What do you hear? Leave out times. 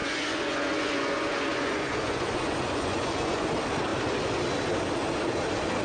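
A passenger train passing close by.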